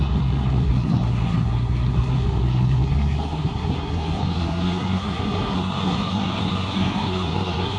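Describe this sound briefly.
Kubota tractor's diesel engine running steadily while tilling a flooded, muddy field.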